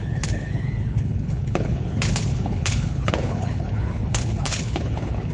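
New Year's fireworks going off: about a dozen sharp bangs at uneven intervals, over a steady low rumble.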